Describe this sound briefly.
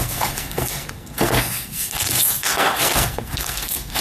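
Thick white slime being stretched, folded and squeezed by hand, giving irregular wet crackles and small pops.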